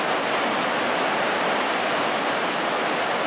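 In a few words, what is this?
ocean waves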